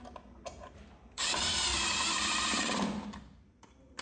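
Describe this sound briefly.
Handheld power drill driving screws.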